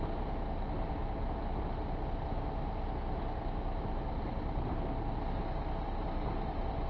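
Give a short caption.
2012 International MaxxForce 13 inline-six diesel engine idling steadily, heard up close at the open engine bay.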